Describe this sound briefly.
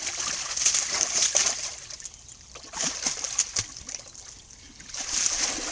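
A dog splashing and wading in a garden pond, water sloshing and spattering in quick irregular bursts.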